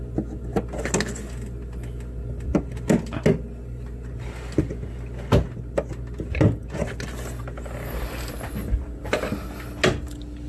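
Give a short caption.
Sharp clicks and snaps of plastic wiring-harness clips being pried out of a metal bracket with needle-nose pliers, the pliers and harness knocking against the metal.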